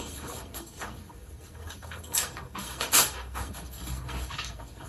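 A sheet of notebook paper handled and torn by hand: faint rustling with two short, louder crackles about two and three seconds in.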